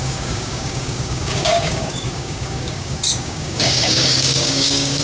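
Street-stall background noise with a steady low hum. From about three and a half seconds in, a metal ladle scoops a minced-meat salad out of a steel pot into a plastic bag, with a rustling hiss.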